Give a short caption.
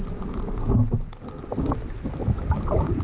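Muffled underwater sound picked up by a waterproof action camera: water sloshing and rumbling irregularly around the housing as the camera moves through the water.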